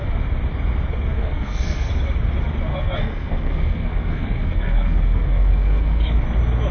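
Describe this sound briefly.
Loud, steady road-traffic rumble with the indistinct chatter of a group of people.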